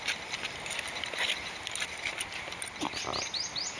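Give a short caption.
Light scattered clicks and taps of boiled snail shells and a thin metal wire as the meat is picked out.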